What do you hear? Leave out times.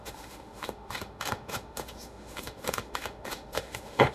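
A tarot deck handled by hand.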